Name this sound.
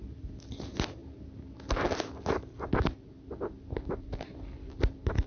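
phone ringtone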